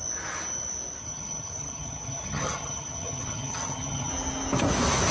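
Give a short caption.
Industrial laundry machinery running.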